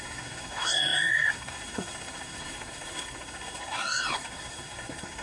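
Newborn kitten mewing: three thin, high-pitched calls that rise and fall, the middle one longer and held at the top, about two seconds apart.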